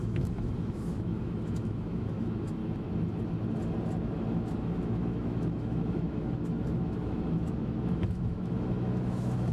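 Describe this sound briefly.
Car engine and tyre noise heard from inside the cabin while driving, a steady low drone with a few brief faint hissing swells.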